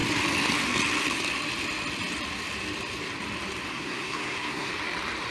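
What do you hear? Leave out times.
Battery-powered toy trains running on plastic Plarail-type track.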